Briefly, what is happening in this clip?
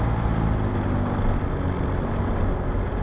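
Brushless electric motor and propeller of a radio-controlled Piper J-3 Cub model, heard from on board under the wing, with wind rushing over the microphone.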